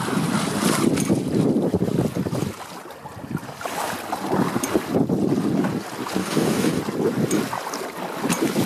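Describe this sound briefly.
Wind buffeting the microphone in uneven gusts, over water slapping and rushing along the hulls of a WindRider 16 trimaran sailing through choppy water.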